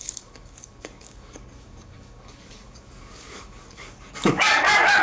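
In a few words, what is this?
dog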